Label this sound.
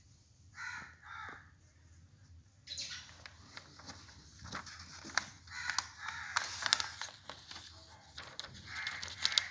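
book pages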